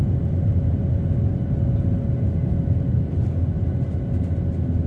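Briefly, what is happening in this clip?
Airbus A320 taking off, heard from inside the cabin by the wing: the jet engines at takeoff power make a steady low rumble.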